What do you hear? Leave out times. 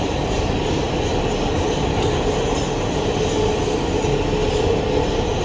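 Inside an R160B Siemens subway car running at speed.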